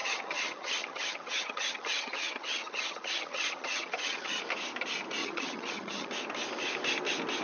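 Hand trigger spray bottle pumped rapidly, misting wheel cleaner onto a brake disc: a quick, even run of short hissing squirts, about four a second.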